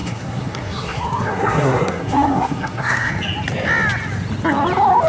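Chickens clucking and calling: a run of short calls starting about one and a half seconds in, loudest near the end.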